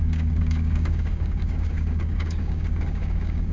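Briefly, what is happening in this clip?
Vehicle engine idling, heard from inside the cabin as a low steady hum, with a few light ticks scattered through it.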